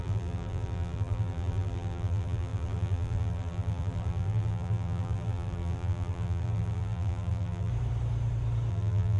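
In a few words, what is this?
truck engine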